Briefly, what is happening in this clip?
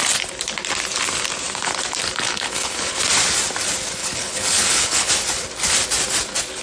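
Packaging of a box of seasoned fish fry mix being opened, crinkling and tearing in a dense run of crackly rustles and small clicks.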